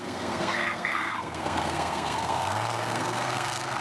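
Monster truck engines running loudly as the trucks drive on a dirt track, with a steady low engine note holding through the second half.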